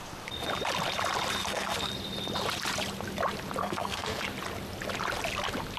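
Small, scattered splashes on a pond surface as rainbow trout rise to take fish-food pellets, with a faint steady hum underneath.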